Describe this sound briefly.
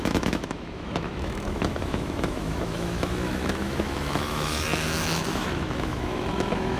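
Aerial fireworks going off in quick succession, many sharp bangs and crackles.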